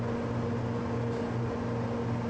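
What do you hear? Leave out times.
Schindler hydraulic elevator's original pump motor running with a loud, vibrating hum, heard from inside the car.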